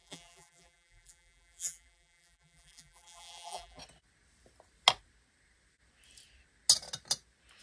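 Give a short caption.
Light clicks, clinks and rustles of miniature kitchenware.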